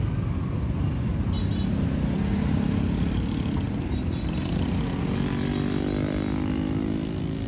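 A motorbike engine running close by over a steady street rumble. It builds about one and a half seconds in and fades away near the end.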